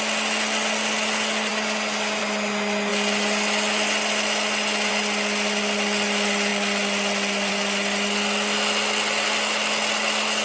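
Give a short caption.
A few sharp snips as fret wire is cut with pliers.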